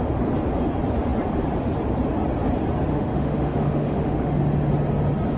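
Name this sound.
city noise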